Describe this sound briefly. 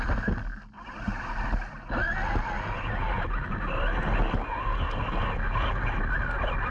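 Large-scale brushless RC trucks driving off-road: the electric motors whine, rising and falling in pitch as they speed up and slow down, over a steady rush of noise.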